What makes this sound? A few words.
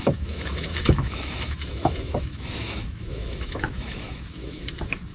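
fishing reel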